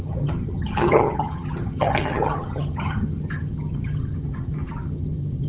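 Bathwater sloshing in a tub, with a scatter of small splashes and drips over a low steady rumble.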